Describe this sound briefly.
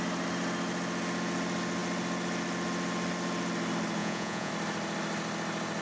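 2002 Dodge Ram's 5.9 L 24-valve Cummins inline-six turbo diesel idling steadily.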